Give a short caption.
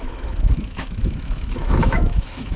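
Mountain bike being ridden off-road: a steady rumble of tyres and wind on the microphone.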